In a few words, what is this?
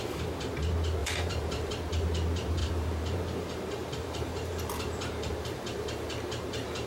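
ticking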